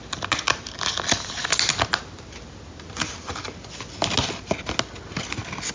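A thin plastic penny sleeve crinkling and rustling as a trading card is handled and slid into it, in short scattered rustles and soft clicks.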